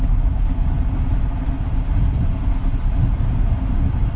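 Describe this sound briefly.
Wind buffeting the microphone of a camera mounted on a moving road bike, mixed with tyre noise on tarmac: a steady low rumble.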